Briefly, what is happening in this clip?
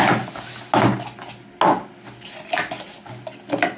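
Plastic Speed Stacks sport-stacking cups clattering rapidly on a stacking mat as they are stacked up into pyramids and collapsed back down in quick runs of taps and knocks.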